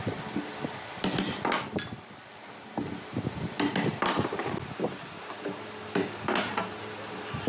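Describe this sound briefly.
Irregular sharp wooden knocks and taps as pine slats are knocked down into the glued mortises of a table base.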